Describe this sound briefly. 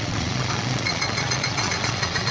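Heavy diesel engine idling steadily, from the loaded excavator and lowbed truck.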